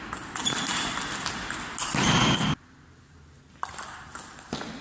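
Table tennis rally: the celluloid ball clicking sharply off the rackets and the table, several strokes in quick succession. About two seconds in comes a loud, short burst of noise that cuts off abruptly, and the clicking rally resumes near the end.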